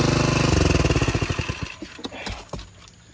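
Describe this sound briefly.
Small petrol engine of a water pump running steadily.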